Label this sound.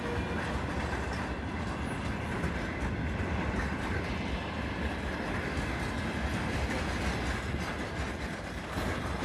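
freight train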